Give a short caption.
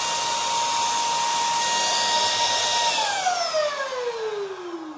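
Electric balloon pump switched on.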